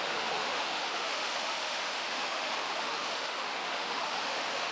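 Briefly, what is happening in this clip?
Shallow, clear river water rushing and splashing over rocks in a small rapid, close to the microphone.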